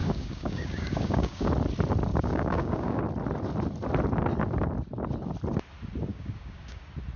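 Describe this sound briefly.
Wind noise on the microphone, with splashing from a swimmer kicking through lake water.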